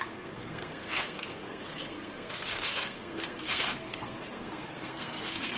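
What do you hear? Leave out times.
Kitchen handling noises while baking powder is fetched and scooped out.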